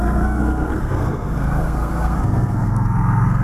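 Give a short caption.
2020 Indian Scout Bobber Sixty's liquid-cooled V-twin engine pulling hard through the gears.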